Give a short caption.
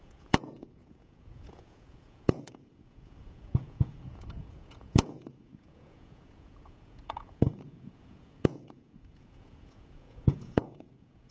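Fullbore target rifles firing along a firing line.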